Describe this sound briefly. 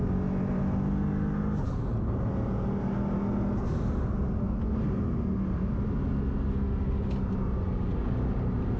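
Koenig C62 Porsche 962 race car's turbocharged flat-six engine running hard at speed, heard from inside the cockpit, its pitch rising and falling through the gears and corners. A few brief sharp sounds cut through the engine noise.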